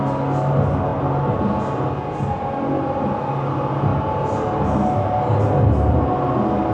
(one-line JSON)
{"title": "Centralna Postaja, Koroška cesta, Maribor - sonic fragment from performance Bič božji", "date": "2014-06-25 21:38:00", "latitude": "46.56", "longitude": "15.64", "altitude": "270", "timezone": "Europe/Ljubljana"}